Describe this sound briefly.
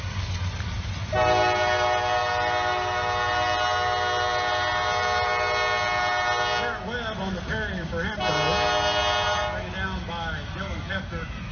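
Horn of a Norfolk Southern AC44C6M diesel locomotive sounding four blasts, long, short, long, short, over the low rumble of the slow-rolling freight train's diesel engines.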